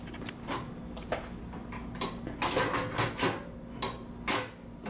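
Metal baking pans clanking against each other and against the wire oven rack as they are pulled and shifted inside an open oven. A few light clicks come first, then a quick run of sharp metal clanks from about two seconds in.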